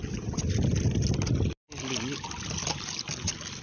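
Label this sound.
boat engine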